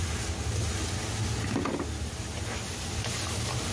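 Dry rice poured from a plastic container into a hot aluminium pot of sautéed onion and tomato, the grains hissing down onto the food as it sizzles, over a steady low rumble.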